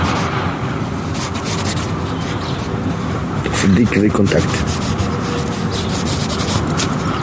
Kosancicev venac, Belgrade - Crtac (Artist)
14 June 2011, 15:23